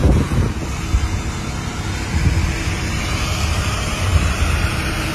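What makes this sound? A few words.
angle grinder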